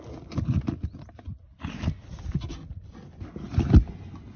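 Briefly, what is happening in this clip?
Irregular wet scraping and rustling from a container of live swamp eels and snakehead fish being handled.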